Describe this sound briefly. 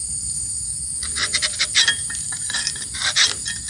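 Rubber-tapping knife shaving a thin strip of bark from a rubber tree's tapping cut.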